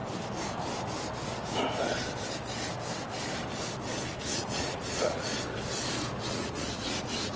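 Damp sponge scrubbing back and forth over fresh, sandy mortar in quick repeated gritty strokes, smoothing the mortar to a finish.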